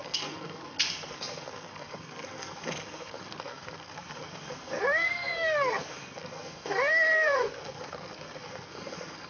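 Chocolate point Siamese cat meowing twice, about a second apart, each call rising and then falling in pitch; the first lasts about a second, the second a little shorter. A couple of short knocks come before the calls.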